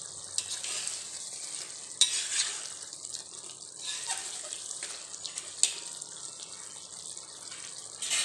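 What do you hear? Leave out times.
Mutton masala sizzling in a kadai while a perforated steel ladle stirs and scrapes through it.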